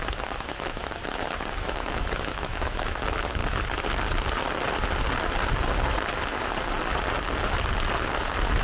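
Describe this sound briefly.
Heavy rain falling steadily, a dense patter of drops on surfaces.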